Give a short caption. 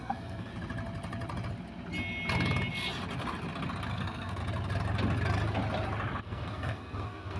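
Diesel engines of a JCB 3DX backhoe loader and a Swaraj 735 FE tractor running steadily.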